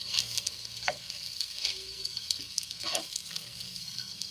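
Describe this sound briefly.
Squares of wheat-flour snack shallow-frying in oil in a steel pan on a low flame: a steady sizzle with scattered crackling pops as the pieces brown.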